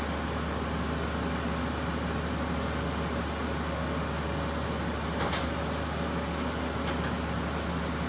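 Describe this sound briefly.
Heil 5000 rear-loader garbage truck: Christmas trees land in the hopper with a few knocks and rustles.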